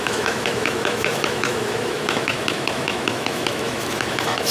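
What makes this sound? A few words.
clicking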